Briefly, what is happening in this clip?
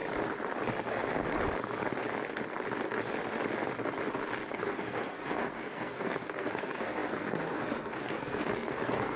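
Fat-bike tyres crunching and crackling steadily as they roll through crusty freeze-thaw snow, with a few low bumps and knocks from the bike and handlebar mount.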